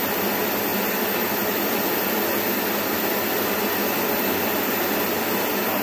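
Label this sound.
aircraft engine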